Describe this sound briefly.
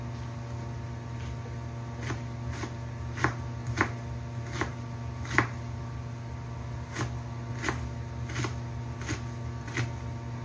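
Kitchen knife slicing a red onion on a wooden cutting board.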